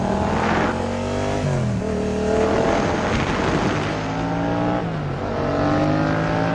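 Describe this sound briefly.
Yamaha FZ-07's parallel-twin engine accelerating through the gears.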